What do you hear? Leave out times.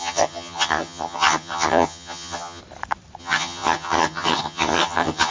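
Bernese mountain dog, very close to the microphone, chewing and mouthing at grass: a fast, irregular run of short crunches and smacks.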